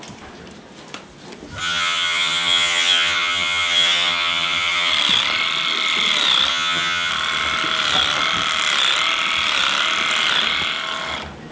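Electric animal hair clippers switch on about one and a half seconds in and run steadily while trimming the long hair of a cow's tail switch, with a slight dip in pitch now and then. They stop shortly before the end.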